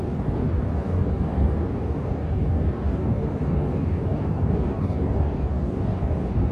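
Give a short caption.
Steady low rumble of a long metro escalator running, its machinery and moving steps humming on without change.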